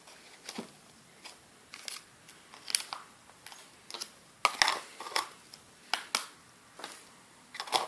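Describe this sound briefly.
Irregular small plastic clicks and taps from a cosmetic jar's plastic spatula and clear inner lid being handled, the spatula clipped into the lid and the lid pressed onto the jar.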